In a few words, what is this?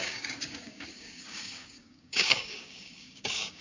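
footsteps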